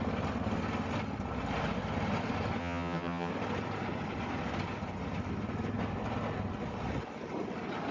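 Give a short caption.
Four-wheeler (ATV) engine running steadily in low range while pushing a snow plow blade.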